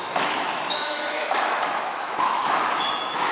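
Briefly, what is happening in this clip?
A one-wall paddleball and handball doubles rally.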